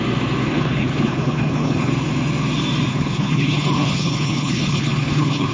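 Matador Shantui excavator's diesel engine running steadily, with a steady low hum that swells slightly through the middle and eases near the end.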